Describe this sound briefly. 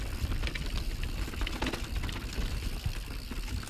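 Santa Cruz Nomad carbon mountain bike descending a dirt trail at speed: a steady wind rumble on the action camera's microphone, with tyre noise on dirt and the bike rattling and clacking over bumps.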